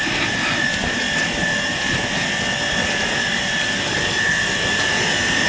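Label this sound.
motor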